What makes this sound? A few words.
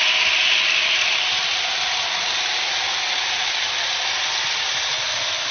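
model train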